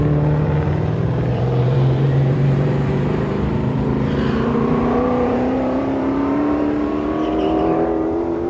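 2018 Ford F150's 5.0 Coyote V8, through a Borla Pro XS muffler, launching off the drag strip start line at full throttle and pulling away down the quarter mile beside a second car. The engine note jumps at the launch, then climbs steadily as the truck accelerates away.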